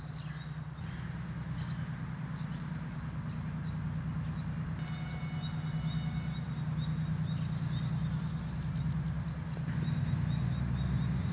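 Low, steady engine hum of an approaching diesel freight locomotive, not yet in sight, growing slowly louder, with small birds chirping now and then.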